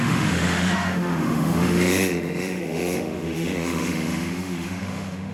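Racing motorcycle engines running and revving around a dirt track, with pitch rising and falling as the bikes accelerate and brake; loudest about two seconds in, then slowly fading.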